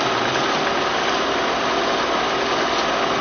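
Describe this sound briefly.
Film projector running: a steady mechanical drone with several constant hum tones.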